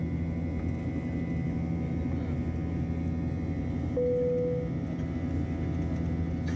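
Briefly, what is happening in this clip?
Steady drone of a jet airliner's engines and rushing air heard inside the passenger cabin during the climb.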